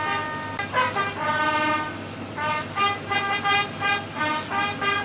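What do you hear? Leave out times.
Military honour-guard fanfare trumpets playing a slow ceremonial call, a series of held notes of changing pitch, over a steady low hum.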